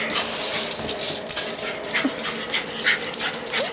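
Jack Russell terrier scrambling about on a concrete patio, her claws clicking and scuffing in quick, irregular taps.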